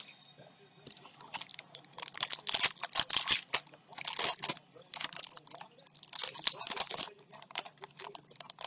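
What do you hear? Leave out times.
Foil trading-card pack wrapper being torn open and crinkled by hand, in irregular bursts of sharp crackling rustles.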